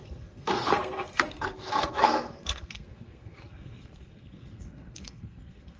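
Long metal slotted spoon scraping and stirring in a large aluminium pot of milk and rice. There are rough, rasping scrapes for about two seconds starting half a second in, then a few faint clinks.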